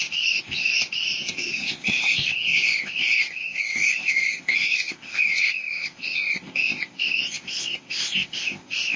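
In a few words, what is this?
bird chicks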